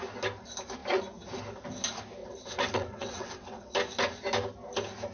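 Hands mixing peanuts with gram flour and spices in a steel pot: a scratchy rubbing and rustling of the nuts and flour, in irregular strokes.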